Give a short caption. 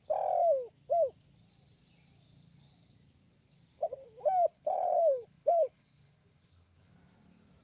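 Spotted dove (tekukur) cooing in the 'kuk 1' style.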